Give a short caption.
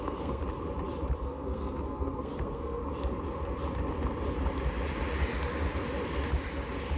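Steady wind buffeting and road rumble on a bicycle-mounted action camera's microphone.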